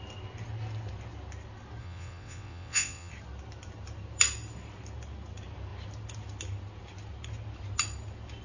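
Metal fork mashing ripe banana in a small bowl: soft scraping with faint ticks, and three sharper clinks as the fork strikes the bowl. A steady low hum runs underneath.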